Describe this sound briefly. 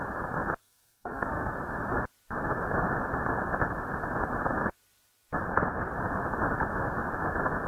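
Shortwave radio received in lower sideband through a web SDR on 6660 kHz.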